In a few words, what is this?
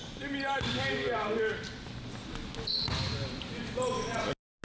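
basketball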